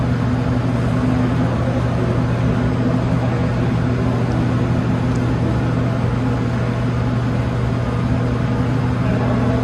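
Steady mechanical hum of an indoor hall's ventilation: an even low drone with hiss above it, unchanging throughout.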